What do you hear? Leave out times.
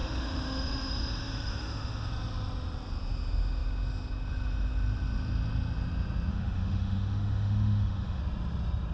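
Align T-Rex 550E electric RC helicopter in flight: the whine of its motor and rotor blades, rising and falling in pitch as it manoeuvres and passes.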